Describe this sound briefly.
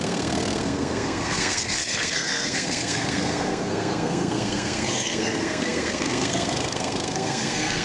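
Several racing karts' small engines running on track, their pitch rising and falling continuously as they accelerate, lift for corners and pass by.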